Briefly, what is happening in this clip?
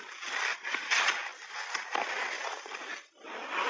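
Crunching of a big bite of refrozen shaved ice, close on lapel microphones.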